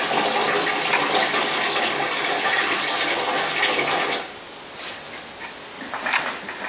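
Water running through the prototype's solenoid valves into its container, a steady rush that cuts off suddenly about four seconds in as the flow is shut off. A single sharp click follows near the end.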